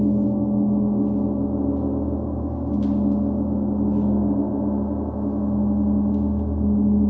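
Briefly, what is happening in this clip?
Large hanging gong played continuously with a mallet: a deep, sustained wash of overlapping ringing tones that swells and ebbs as it is kept sounding.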